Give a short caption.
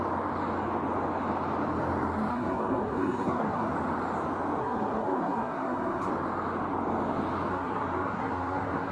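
Long intermodal container freight train rolling past: a steady rumble and rattle of wagon wheels on the rails, over a constant low drone.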